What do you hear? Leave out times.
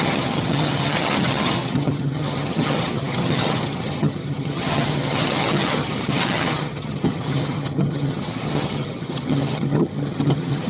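Wind-driven sleet and snow falling in a gusty wind: a steady hiss that swells and eases with the gusts, with frequent short low thumps throughout.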